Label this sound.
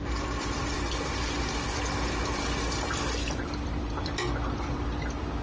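water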